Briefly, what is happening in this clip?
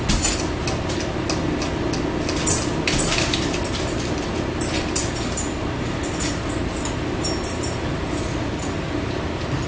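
Eating sounds at a table: scattered light clicks and taps of a fork on a plate, mixed with chewing and lip-smacking noises, over a steady low hum.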